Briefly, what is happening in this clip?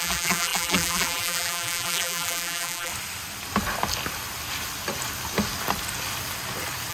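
Cubed beef sizzling in hot oil in a frying pan, browning now that its juices have cooked off. A plastic slotted spatula stirs it.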